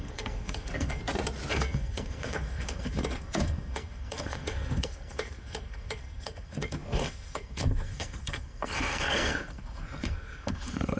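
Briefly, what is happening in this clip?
Fast, steady mechanical ticking runs under scattered knocks and rustling as plastic trim and a worn seal are worked into place around a pickup's steering-column shift lever.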